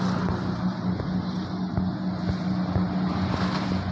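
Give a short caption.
Daewoo diesel railcar train running on the rails, its engine hum steady and slowly growing louder as it approaches, with a few sharp clicks.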